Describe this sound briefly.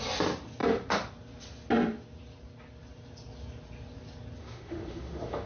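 Scattered hard knocks and clatter of PVC pipe and fittings being handled and fitted at a wooden stand.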